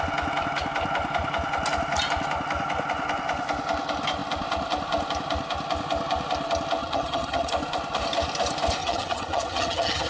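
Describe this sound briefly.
Single-cylinder diesel engine of a two-wheel walking tractor running steadily with a rapid, even firing beat.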